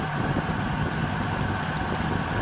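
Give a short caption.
Steady wind rushing over a bicycle-mounted camera's microphone at about 26 to 30 mph, with tyre noise on asphalt underneath.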